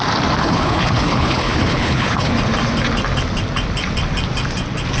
Soundscapes > Urban
car sound 1
Car with studded tires recorded on phone
Cars, Passing, tires, Stutted